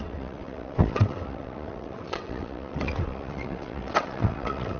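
Badminton rackets striking a shuttlecock in a fast men's doubles rally: about six sharp hits roughly a second apart, the loudest pair close together about a second in. Players' shoes thud and squeak on the court.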